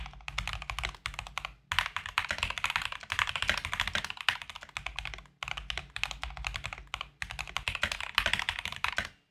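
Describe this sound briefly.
Fast typing on a Drop CTRL mechanical keyboard without the tape mod, fitted with Everglide Aqua King switches lubed with Krytox 205g0 and Durock stabilizers. A quick stream of key clacks carries the higher-pitched clack of keys bottoming out that tape takes away.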